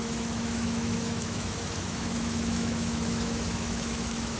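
Steady rain falling on a wet cobblestone street, a constant even hiss, with a steady low hum underneath.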